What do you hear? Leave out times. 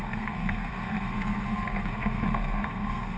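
Steady rush of airflow over a camera mounted on a hang glider in flight: wind noise on the microphone with a low rumble.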